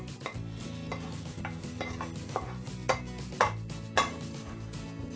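Wooden spatula scraping and knocking against a wok as stir-fried chicken and vegetables are pushed out onto a plate: a run of short scrapes and taps about every half second, the sharpest knocks about three to four seconds in.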